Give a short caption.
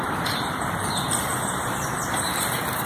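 Steady background hum of distant road traffic, with no distinct events.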